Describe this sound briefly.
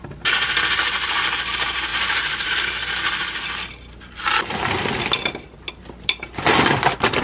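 A few clicks and one sharp knock.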